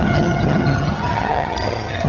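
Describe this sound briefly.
Indoor basketball game sound in a large, echoing gym: a basketball dribbled and bouncing on the hardwood court amid players' and bench voices, with low rumbles coming and going.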